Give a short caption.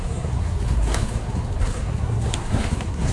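Interior of a bus on the move: the engine's low, steady rumble.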